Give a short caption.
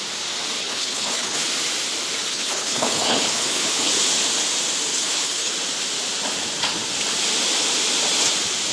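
Hurricane wind and heavy rain: a steady, loud rushing noise, with a few brief sharp crackles spread through it.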